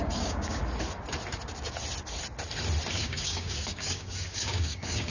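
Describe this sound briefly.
Deck stain applicator pad on a pole rubbing back and forth over wooden deck boards.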